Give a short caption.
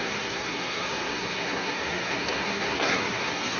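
Steady workshop machinery noise.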